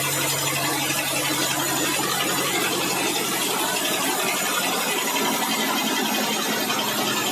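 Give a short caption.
Large vertical band sawmill (band headsaw) running with a steady, dense machine noise, sawing red meranti logs.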